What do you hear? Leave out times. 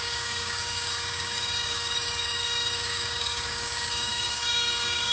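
Dremel rotary tool with a flex-shaft attachment running at almost its top speed, a steady high whine, as its sanding drum shapes the edge of a Micarta knife scale.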